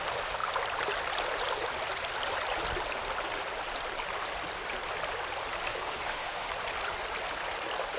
Soundscapes > Nature
FX River 02
Recorded at Jacobsburg State Park in PA.
creek, brook, babbling, stream, water, river